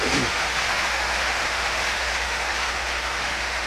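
Congregation applauding: an even, fairly soft patter of many hands, holding steady throughout.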